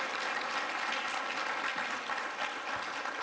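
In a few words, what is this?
applause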